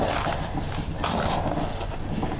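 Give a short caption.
Bare feet stepping on and grinding into a layer of crushed gym chalk, which crunches and crumbles underfoot.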